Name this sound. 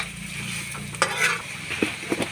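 stir-fry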